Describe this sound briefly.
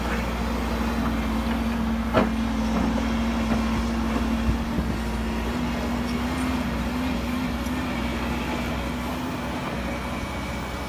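Hidromek crawler excavator's diesel engine running steadily under load, with a few sharp knocks from the working machine.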